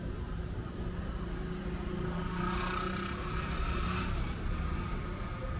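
City street traffic: a motor vehicle running close by, with a louder passing hiss and engine hum about two and a half to four seconds in, over a steady low rumble.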